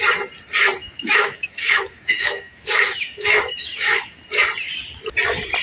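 Hand milking a cow: jets of milk squirting into a steel pot, at an even rhythm of about two squirts a second as the hands alternate on the teats.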